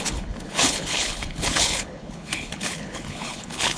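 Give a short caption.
Light handling noises: scattered rustling, crinkling and small clicks and taps, with no motor running.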